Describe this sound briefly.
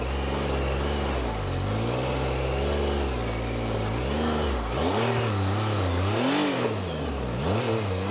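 Triumph Explorer XCa motorcycle's three-cylinder engine riding along a rough trail.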